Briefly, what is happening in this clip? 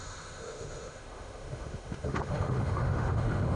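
Scuba regulator breathing heard underwater.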